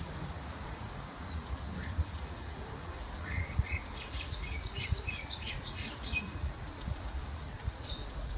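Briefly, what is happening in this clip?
Steady, high-pitched chorus of insects trilling.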